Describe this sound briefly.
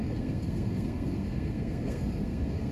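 Steady cabin roar of an Airbus A320 on descent toward landing, engine and airflow noise heard from a window seat beside the engine.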